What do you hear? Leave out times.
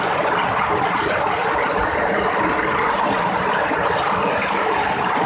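Water of a small rocky stream running and splashing over two little cascades between boulders, a steady even rush with no breaks.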